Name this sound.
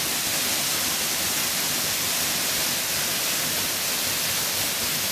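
waterfall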